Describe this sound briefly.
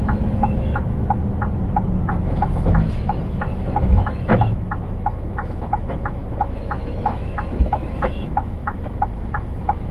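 Inside a Scania truck cab, the diesel engine and road make a steady low rumble.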